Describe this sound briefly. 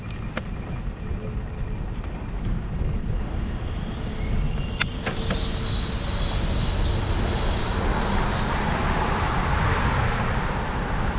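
Traffic noise heard from a moving bicycle, over a constant low rumble.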